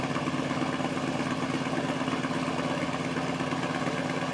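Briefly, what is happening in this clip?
De Havilland Canada DHC-3 Otter floatplane's engine running steadily at low power while the plane taxis on the water after landing.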